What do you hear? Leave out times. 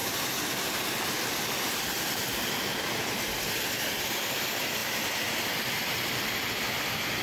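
A steady rushing noise.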